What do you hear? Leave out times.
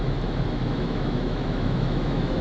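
Automatic car wash heard from inside the car: water spray and wash machinery running over the windshield over a steady low hum.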